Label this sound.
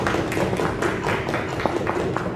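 applause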